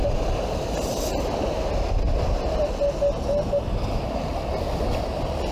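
Wind rumbling on the microphone, with a metal detector sounding a few short, low beeps as its coil sweeps the sand: two right at the start and four in quick succession about two and a half seconds in, signalling a target.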